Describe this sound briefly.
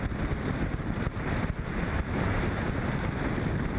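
Steady wind buffeting a camera mounted on the outside of a moving 1941 Chevrolet, with the car's road noise rumbling underneath.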